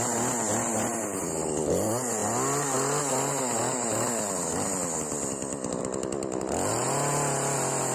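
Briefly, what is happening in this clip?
Petrol chainsaw running and cutting wood, starting abruptly. It revs up and drops back again and again as the engine speed changes through the cuts.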